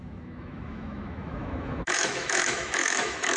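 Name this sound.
impact wrench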